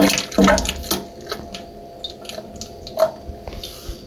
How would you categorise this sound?
Sound effects > Other